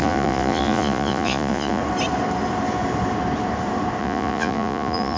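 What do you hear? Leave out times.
Diesel locomotives passing close by at a level crossing: engine drone and wheel rumble, with a steady high whine held over it, slowly fading.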